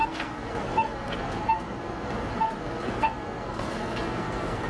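Self-checkout barcode scanner beeping as items are scanned: five short, clear beeps at uneven intervals, under a second apart, over steady background noise.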